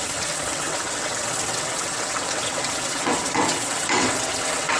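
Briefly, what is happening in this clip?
A spatula stirring thick cowpea curry in a non-stick kadai, over a steady low sizzle from the hot pan.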